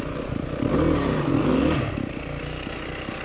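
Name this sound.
dirt bike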